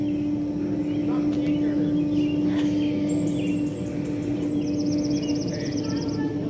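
Outdoor park ambience: a steady hum over a low rushing background noise, with faint bird chirps and a quick bird trill a little past halfway. It cuts off suddenly just before the end.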